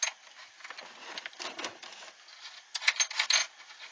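Metal antenna-cable connector being worked onto the radio's socket: quick scratchy metal clicks and rubbing from the threaded coupling ring. They come in a burst at the start and again about three seconds in, the thread not catching.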